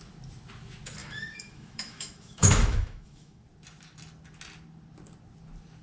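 Small plastic Lego bricks clicking and rattling as they are picked from a pile and fitted together on a wooden table, with one loud thump about two and a half seconds in.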